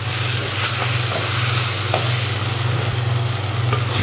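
Chopped tomatoes and onions sizzling in hot oil in a clay pot as a wooden spatula stirs them. The sizzle is steady and gets louder about half a second in, with a few faint scrapes of the spatula against the pot and a steady low hum underneath.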